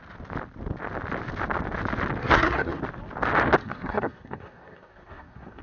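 Wind rushing over an action camera's microphone during a mountain bike descent on rocky singletrack, with the bike rattling and its tyres crunching over stones. Two louder bursts of rattle come near the middle.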